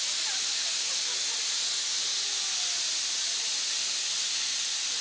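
Westrail's steam locomotive No. 90 blowing off steam: a loud, steady hiss with no let-up.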